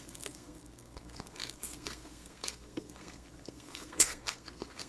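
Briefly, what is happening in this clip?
Close-miked chewing of a big lettuce wrap of boiled pork belly with kimchi: wet chewing broken by many crisp crunches from the lettuce and kimchi.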